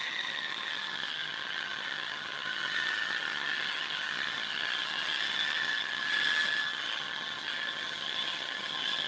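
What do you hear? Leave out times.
B-52H Stratofortress's eight TF33 turbofan engines running at taxi power as the bomber rolls past: a high whine over steady jet noise.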